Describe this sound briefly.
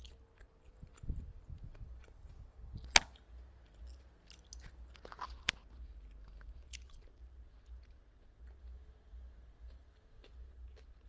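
Close-miked chewing of barbecued pork with the mouth closed.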